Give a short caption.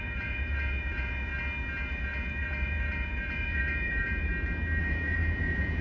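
Railroad crossing bells ringing over the low rumble of an approaching Union Pacific freight locomotive.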